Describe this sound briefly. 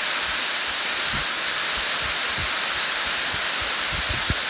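Waterfall pouring down a rock face into a pool, a steady rushing hiss of falling water, with short low thumps of wind buffeting the microphone scattered throughout.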